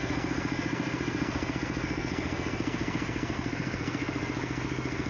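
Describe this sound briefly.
Engine of a tractor-mounted water-well drilling rig running steadily while drill pipes are pulled.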